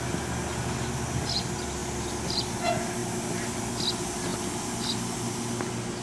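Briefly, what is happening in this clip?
Train with a fluted stainless Pullman private car alongside the platform: a steady low hum and rumble.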